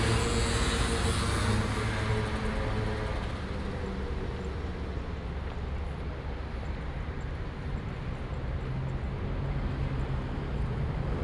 Av. General Marvá, Alicante, Spain - (19 BI) Walk through a busy promende
Binaural recording of a walk through General Marvá from Castel towards Marina.
Plenty of traffic, bikes engines, buses, some fountains on the way, etc.
Recorded with Soundman OKM + Zoom H2n
Alacant / Alicante, Comunitat Valenciana, España